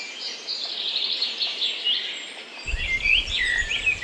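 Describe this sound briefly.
Small songbirds chirping and singing in quick, high rising and falling notes over faint outdoor background noise.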